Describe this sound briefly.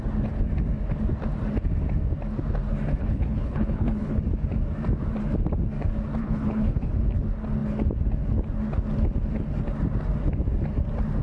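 Wind buffeting the microphone of a camera carried on a run: a loud, rough low rumble with a steady low hum under it.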